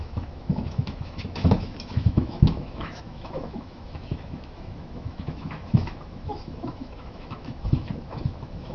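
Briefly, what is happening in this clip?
Two young dogs play-wrestling: an irregular scuffle of claws and paws tapping and scraping on the floor and mat, with knocks of bodies bumping about.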